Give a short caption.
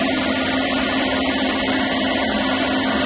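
Truck-mounted concrete boom pump's diesel engine running hard, a loud steady drone with a constant hum, while the pump is being primed with slurry from a ready-mix truck.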